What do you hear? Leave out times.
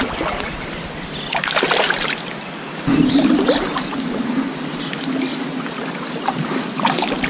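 A small hooked trout splashing at the water's surface as it is brought in on the line and lifted out of the shallows.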